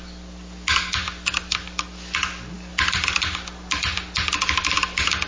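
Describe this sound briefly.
Typing on a Keychron K6 (non-backlit) mechanical keyboard with Keychron Mechanical Red linear switches: quick runs of keystroke clacks, broken by a few brief pauses.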